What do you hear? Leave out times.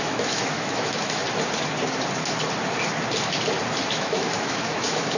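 Steady rain falling, an even hiss with the sharp ticks of single drops striking scattered through it.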